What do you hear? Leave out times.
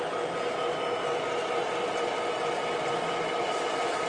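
Model trains running on a layout: a steady whir of small electric locomotive motors and wheels on the track, with a constant hum.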